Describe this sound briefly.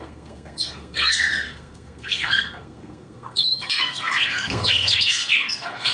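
Small pet parakeets chirping and chattering, many quick high calls overlapping.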